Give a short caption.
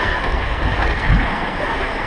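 A wooden gulet on its steel launch cradle sliding down a boatyard slipway: a steady noise with wind on the microphone, broken by several short loud sounds.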